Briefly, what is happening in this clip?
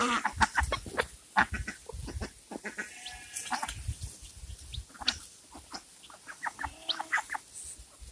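Ducks and chickens making short, scattered calls, with footsteps and low handling thumps throughout.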